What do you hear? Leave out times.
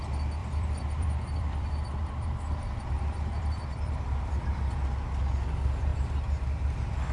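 Heavy diesel machinery running: a steady, loud low rumble with a faint whine above it and a few light knocks.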